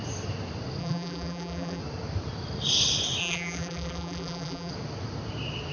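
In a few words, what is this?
insects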